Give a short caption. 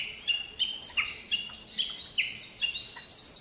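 Many birds chirping and calling at once: a dense chorus of short, quick, high notes overlapping without pause.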